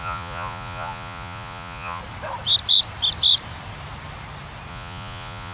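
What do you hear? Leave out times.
Gundog training whistle.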